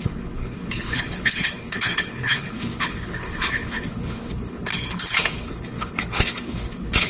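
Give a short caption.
Metal parts and hand tools clinking and clicking irregularly as a motorcycle slipper clutch is assembled.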